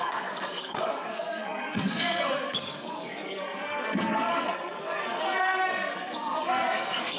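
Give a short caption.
Basketball game on a hardwood gym floor: the ball bounces with sharp thumps, with players' voices calling out throughout, echoing in the large hall.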